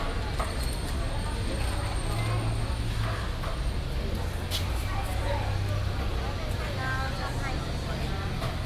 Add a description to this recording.
Traditional evening market, traffic sound